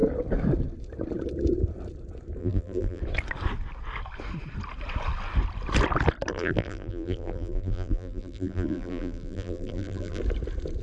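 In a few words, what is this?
water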